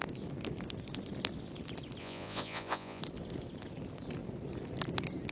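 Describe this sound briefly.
Wood logs burning in a fireplace, crackling with frequent irregular sharp pops over a soft steady rush of flame.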